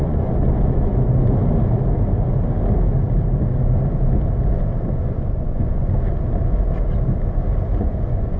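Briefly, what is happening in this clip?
Steady road and engine noise inside a moving 2020 Toyota Corolla, recorded by the dashcam's built-in microphone, with tyres running on wet, slushy pavement.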